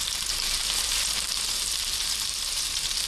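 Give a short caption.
Chicken and vegetable skewers sizzling steadily on a hot, lightly oiled ridged griddle pan (plancha), with faint crackling.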